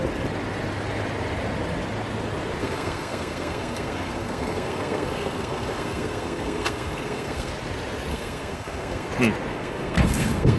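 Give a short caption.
Steady low outdoor rumble through most of the stretch.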